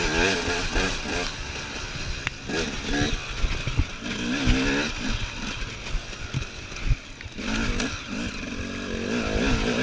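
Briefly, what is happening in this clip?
KTM EXC enduro motorcycle engine revving up and down again and again as it is ridden hard round the course, with short drops in between and frequent knocks and bumps.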